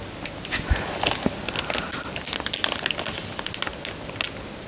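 Packaging crinkling and crackling as it is handled and pulled open by hand: an irregular run of short, sharp crackles that thickens about two seconds in.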